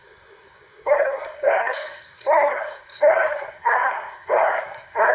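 A dog barking in a steady, repeated string, about three barks every two seconds, starting about half a second in.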